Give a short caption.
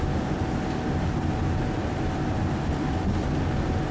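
Cabin noise of a Boeing 787-9 airliner taxiing: a steady low rumble from the idling jet engines and rolling wheels, with a faint steady tone above it.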